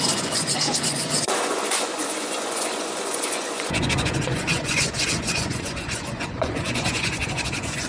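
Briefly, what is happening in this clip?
Hand sanding block rubbed back and forth over cured body filler on a Jeep Wrangler's front fender corner, a dry rasping scrape with each quick stroke as the filler is shaped down.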